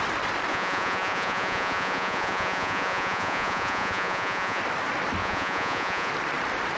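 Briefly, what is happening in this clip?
Large concert audience applauding: after a quiet moment with a last guitar note dying away.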